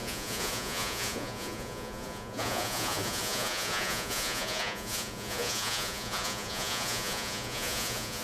Madison Ave, Bldg V - HouseGrocs